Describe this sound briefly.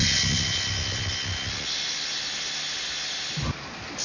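Cordless rotary hammer drill boring into rock: a short burst.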